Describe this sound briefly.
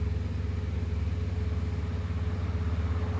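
Diesel engine of a heavily decorated Isuzu dump truck running under power as the truck approaches, its steady, pulsing low note growing louder.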